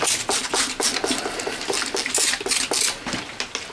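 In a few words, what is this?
spray bottle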